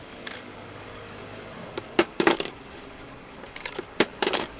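Sharp metal-on-metal clinks and taps in two quick clusters of several strikes, one about two seconds in and one near the end, each with a short ring.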